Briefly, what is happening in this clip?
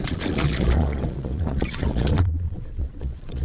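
Strong wind buffeting the microphone of a kayak-mounted camera, a heavy low rumble with scattered knocks.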